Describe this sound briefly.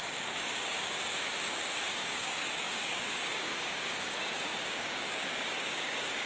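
Heavy rain pouring down in a windstorm, a steady, loud hiss.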